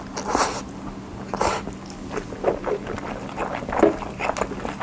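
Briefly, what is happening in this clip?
Close-miked eating sounds: wet chewing and mouth smacks, many short clicks, as a person chews pork trotter and cold ramen noodles.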